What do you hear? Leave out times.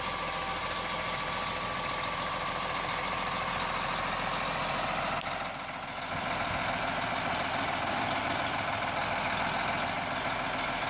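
A Detroit Diesel Series 60 11.1-litre inline-six diesel idles steadily.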